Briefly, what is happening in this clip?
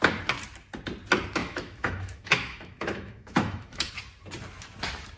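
Chrome plastic front kidney grille of a BMW G20 3 Series and its plastic retaining clips clicking and knocking as the grille is worked loose from its holders by hand. A quick, irregular run of sharp plastic clicks.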